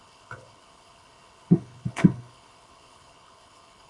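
Hard plastic clicks and knocks as the nozzle tube is pushed onto the outlet of a plastic snail-shell blower adapter and the unit is handled: a light click about half a second in, then three sharp knocks close together around two seconds in.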